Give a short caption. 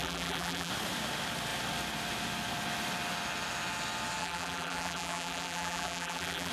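Snow-making machine blowing crushed ice through a wide flexible hose: a steady engine-and-blower rush with a strong high hiss.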